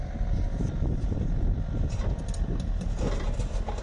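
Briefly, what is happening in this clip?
Komatsu PC138US-11 hydraulic excavator's diesel engine running steadily while the boom and arm move, with a faint steady whine and a few metallic clanks.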